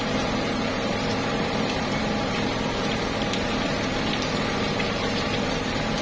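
Slow, steady rain falling on tree leaves: an even hiss with scattered drops ticking.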